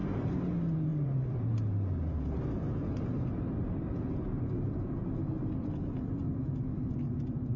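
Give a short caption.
Car engine at full throttle heard from inside the cabin, its pitch rising steadily.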